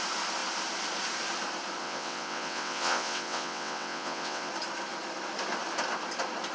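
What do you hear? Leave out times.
A vehicle driving slowly over a rough, muddy track, heard from inside its stripped-out cab: steady engine and road noise with loose parts rattling and knocking.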